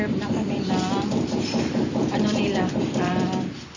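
A voice over a fast, even rattle.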